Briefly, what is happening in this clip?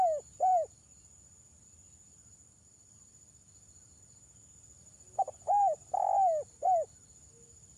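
Spotted dove cooing.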